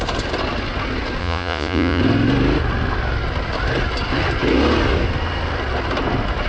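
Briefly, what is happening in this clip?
Yamaha Tenere 700's parallel-twin engine pulling under changing throttle on a rough dirt trail.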